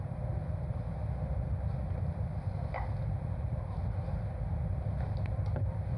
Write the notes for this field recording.
abandoned wooden warehouse. windy day. placed my contact micros on some wooden beam holding the roof.